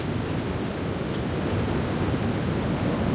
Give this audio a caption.
Larun Mountains Low QuietWind
Vent doux sur les montagnes de La Rhune, pays Basque.
Quiet wind over Larun mountains, Basque country.
Recorded w/ Schoeps MSTC64 ORTF & Sound Devices 633
wind, montagnes, quiet, pais-basco, mountains, rhune, larun, euskadi, pays-basque, fied-recording